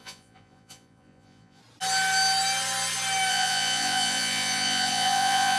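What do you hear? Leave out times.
Bandsaw running and cutting plywood.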